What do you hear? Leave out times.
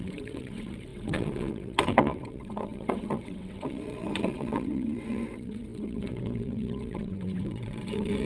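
Bull 7000 sailboat moving under sail, water rushing and splashing along its hull with wind on the microphone.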